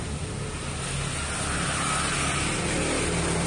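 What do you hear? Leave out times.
Road traffic, mostly motorcycles, passing one after another, each swelling up and fading.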